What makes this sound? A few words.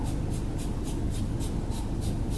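paintbrush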